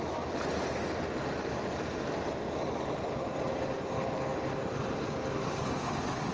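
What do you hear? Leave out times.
Diesel-electric locomotive engine idling close by, a loud steady rumble.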